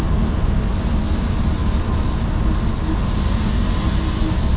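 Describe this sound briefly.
Steady tyre and road noise heard from inside the cabin of a Tesla electric car cruising on a snowy highway, a low rumble with no engine note.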